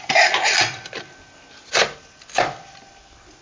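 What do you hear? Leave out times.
Handguard of an SSR63 airsoft rifle being slid back onto the receiver.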